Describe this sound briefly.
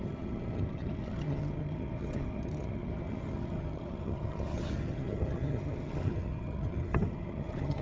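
A steady motor hum holding several even tones over a low rumble.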